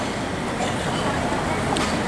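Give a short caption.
City street traffic going by, with faint voices in the background.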